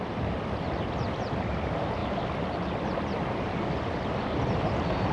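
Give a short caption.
Rocky stream rushing over stones: a steady hiss of flowing water that grows gradually louder.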